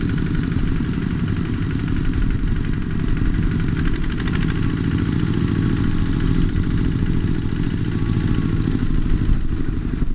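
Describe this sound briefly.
Small single-cylinder diesel engines of two-wheel hand tractors running steadily with a clatter as they haul trailers of rice sacks.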